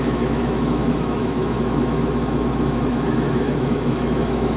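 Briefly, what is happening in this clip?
Steady background hiss with a low hum and a faint steady tone: room tone, with no distinct sound events.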